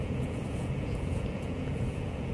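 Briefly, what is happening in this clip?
A steady low hum under an even rushing noise, like a room fan running, with a few faint light clicks.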